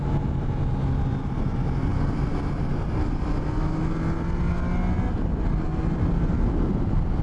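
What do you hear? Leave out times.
Triumph Trident 660's inline three-cylinder engine under way, its note rising in pitch several times as it accelerates and dropping back between rises.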